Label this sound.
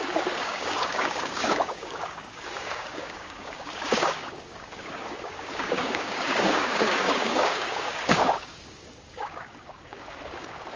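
waves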